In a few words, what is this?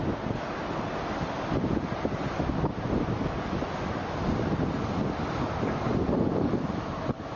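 monorail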